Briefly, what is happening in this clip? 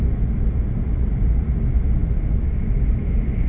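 Hokuriku Shinkansen train running at speed, heard from inside the passenger car: a steady deep rumble with a faint high whine that swells and fades a few times.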